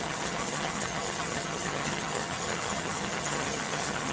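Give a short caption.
TU2 narrow-gauge diesel locomotive's V12 diesel engine running steadily, heard from inside the cab as the locomotive rolls slowly along the track.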